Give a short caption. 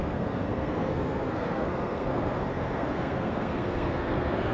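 Jet noise from a formation of BAE Hawk jet trainers flying past.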